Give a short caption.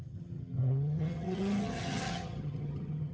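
BMW E92 M3's 4.0-litre V8 accelerating hard through a full IPE valved exhaust, heard from inside the cabin.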